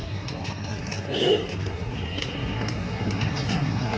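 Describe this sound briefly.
Small metal parts of an electric iron's thermostat assembly (washers, screws, contact strip) clicking and clinking as they are handled and fitted, over a steady low hum.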